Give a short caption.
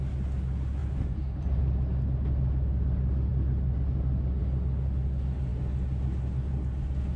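Sailboat's auxiliary engine running steadily under way, a low drone, with wind and water rushing past the hull and over the microphone.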